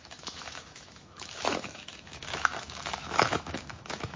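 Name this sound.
card pack wrapper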